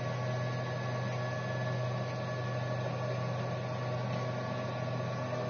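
FelFil filament extruder and its automatic spool winder running: a steady electric-motor hum and fan whir with a few constant tones. The sound cuts out abruptly near the end.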